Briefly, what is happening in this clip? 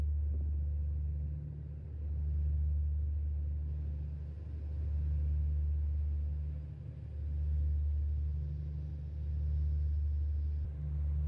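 Loud, steady low rumble of the engine of the small boat the filming is done from.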